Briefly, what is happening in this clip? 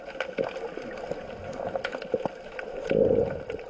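Underwater sound picked up by a submerged GoPro: a dense, steady crackle of clicks over a constant hum, with a few louder low surges of moving water.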